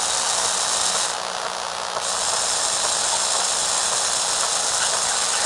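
Small electric motor running a Lego Technic gear train that swings the box's flaps, a steady high whirr. It stops for about a second near one and a half seconds in, then starts again, with one sharp click just before the end.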